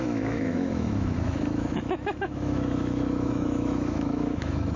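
Suzuki DR-Z400E's single-cylinder four-stroke engine heard close up from the rider's helmet, its revs falling in the first second and then holding steady while riding. Three short high blips come about two seconds in.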